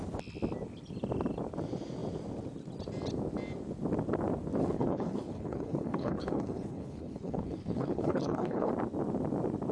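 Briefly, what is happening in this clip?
Wind buffeting the microphone in strong, uneven gusts, loud and low-pitched throughout.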